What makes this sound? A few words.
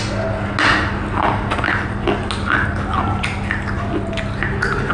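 chewing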